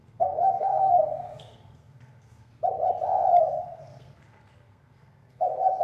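Female spotted dove cooing: three calls about two and a half seconds apart, each starting abruptly and lasting about a second.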